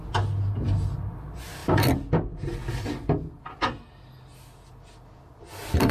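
Handling noise inside a wooden aircraft cockpit: scattered knocks and clatters as the camera and measuring tools are moved about. A short quiet stretch comes about four and a half seconds in, then a quick cluster of knocks near the end.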